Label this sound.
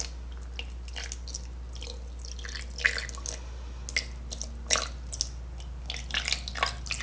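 pouring liquid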